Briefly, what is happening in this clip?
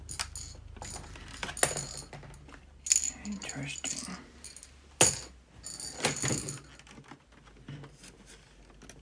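Irregular clicks, snaps and knocks of plastic clips and the metal palmrest frame of a Dell Inspiron N5110 laptop as the top cover is pried loose by hand.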